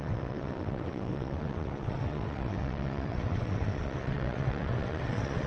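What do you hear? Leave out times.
G scale model train running along the track, a steady rumble of wheels and motor heard from on board.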